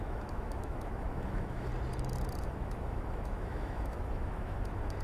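Wind buffeting the camera microphone in a steady low rumble, with faint irregular ticks from a spinning reel as its handle is cranked.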